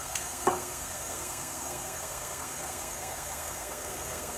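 KitchenAid stand mixer running steadily, its beater working crumbly shortbread dough as eggs are added one at a time. A few short light knocks sound over it, one a little under half a second in and one near the end.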